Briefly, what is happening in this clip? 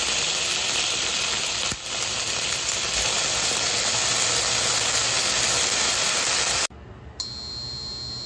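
A beef burger patty sizzling steadily in a stainless steel frying pan.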